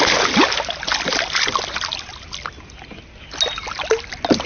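A hooked pike splashing and thrashing at the water's surface as it is drawn in to the angler, with a burst of splashing at the start and another cluster near the end.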